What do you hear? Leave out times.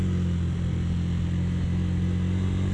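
A Romet K125 125cc motorcycle engine running while riding. The note drops and climbs again several times as the rider shifts gears.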